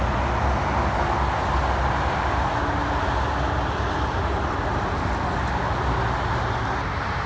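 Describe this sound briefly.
Steady noise of busy multi-lane highway traffic, with cars and heavy trucks passing.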